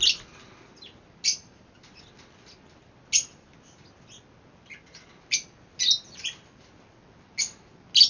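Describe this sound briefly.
African lovebirds giving short, sharp, high-pitched chirps, about two dozen at irregular intervals, some in quick pairs.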